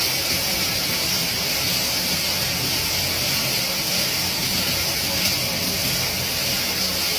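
Steady hissing sizzle of vegetables stir-frying in a hot wok over a gas burner, with a faint low hum underneath.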